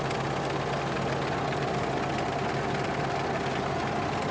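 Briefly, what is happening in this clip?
Farm tractor's diesel engine running steadily while the tractor creeps along the field rows, heard from the driver's seat.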